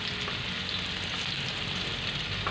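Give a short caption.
Chopped onion just added to hot oil, sizzling in a pan: a steady frying hiss with scattered small crackles.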